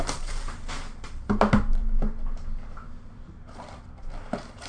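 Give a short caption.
Trading-card pack wrappers crinkling and being torn open by hand, with cards and box cardboard handled in between, in irregular bursts.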